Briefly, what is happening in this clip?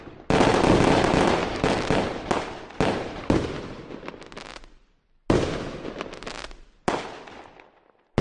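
Fireworks display: dense volleys of bangs and crackling, broken by a few abrupt short silences.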